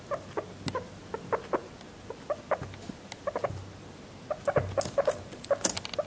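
Guinea pig making short squeaks, several a second, with sharp clicks of its claws on a laptop keyboard becoming frequent in the last few seconds.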